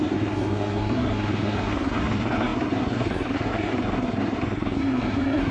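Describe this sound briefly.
MV-22 Osprey tiltrotor hovering in helicopter mode, its two proprotors and turboshaft engines giving a loud, steady, deep drone that does not change.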